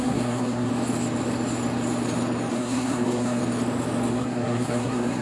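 A steady low hum with an even hiss over it.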